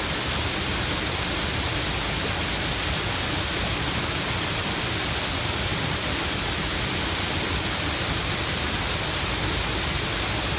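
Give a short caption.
Waterfall pouring over a rock face into a pond: a steady, even rush of water.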